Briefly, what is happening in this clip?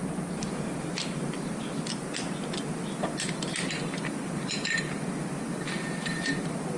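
Steel hole saws and an arbor being handled in a plastic kit case: scattered light metallic clicks and clinks, a few of them ringing briefly, as the saws are picked out and one is fitted onto the arbor.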